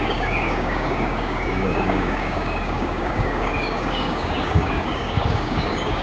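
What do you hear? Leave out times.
Birds chirping and calling in short bursts over a steady low hum.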